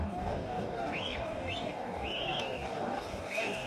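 Crowd of spectators shouting at a loose bull, with about four high whistles that rise and fall, one of them warbling.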